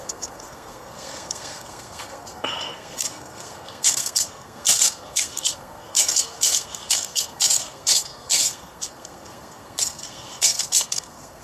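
Blast Match ferrocerium-rod fire starter struck repeatedly against tinder: a string of short, sharp strikes about twice a second starting about three and a half seconds in, then a quicker few near the end. The strikes fail to light the tinder.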